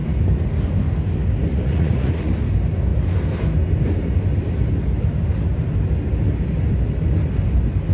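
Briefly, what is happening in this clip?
Open-top freight wagons of a long goods train rolling past close by: a steady rumble and rattle of wheels on rail, with a few brief clanks.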